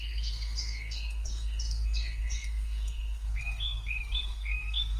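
Songbirds chirping: a quick run of short, high notes, turning about halfway through into a repeated pattern of paired notes, over a steady low rumble.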